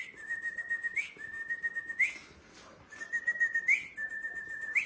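A person whistling to the dogs: a held note that sweeps up at its end, repeated about once a second, with a short pause about halfway through.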